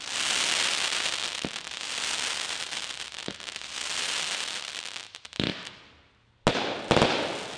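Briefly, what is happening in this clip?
Black Scorpion 'Uncle Sam' 16-shot 200-gram firework cake going off.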